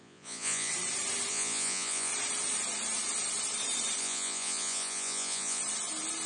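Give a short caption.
Water gushing from a tap into a bathtub. It comes in two short spurts.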